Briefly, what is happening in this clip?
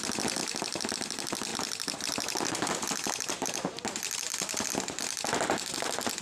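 Paintball markers firing rapid streams of shots, several guns overlapping, with short lulls between streams.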